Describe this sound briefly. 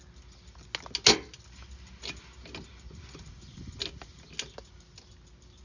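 Scattered light metallic clicks and clinks at an uneven pace.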